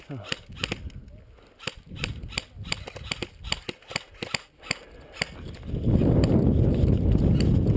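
Scattered sharp snaps of airsoft guns firing, several a second at irregular spacing. About five and a half seconds in, a loud low rumble on the microphone covers them for the last few seconds.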